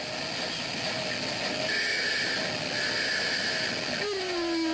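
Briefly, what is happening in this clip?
Deliberately over-processed audio clip playing back through laptop speakers from an audio editor: a click.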